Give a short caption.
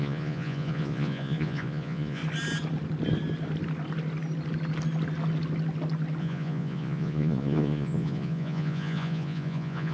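Distant speedboats running across open water: a steady low engine drone over an even wash of outdoor noise.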